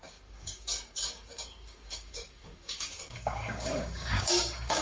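Scattered clicks and scrapes of a knife and hands working a fish at a sink, then, about three seconds in, a dog nosing and eating at a metal floor bowl, louder and more rumbling, with a few sharp knocks.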